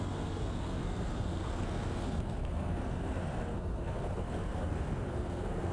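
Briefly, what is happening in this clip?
Steady wind buffeting on the microphone mixed with motorcycle engine and road noise while riding at speed.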